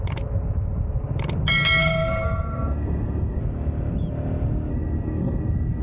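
Steady low rumble of wind buffeting the microphone while moving along the road. Two sharp clicks come early, and then a bright bell-like ding rings for about a second before cutting off abruptly.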